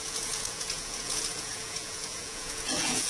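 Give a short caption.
Goat blood stir-fry sizzling in a nonstick kadai.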